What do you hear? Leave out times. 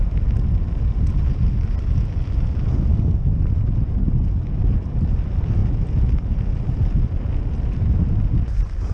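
Heavy wind buffeting on the microphone of a fast-moving e-bike, with its tyres rumbling over a gravel track and a few small clicks from loose stones.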